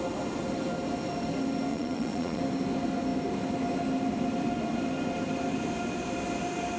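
ICE high-speed electric train rolling slowly along the platform as it pulls in and stops, with a steady whine of several held tones over the rumble of the running gear.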